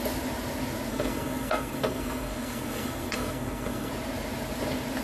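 Squid, bell pepper and onion being stirred with a spatula in a non-stick wok, the food sizzling as it fries, with a few sharp clicks of the spatula against the pan, the loudest a little under two seconds in.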